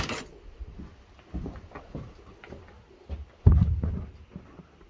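Handling noises as parts and tools are moved about: a short scrape right at the start, scattered light knocks, and a heavier thump a little past halfway.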